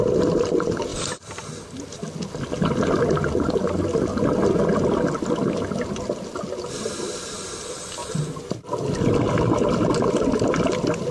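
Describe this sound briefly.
Scuba diver breathing underwater through a regulator.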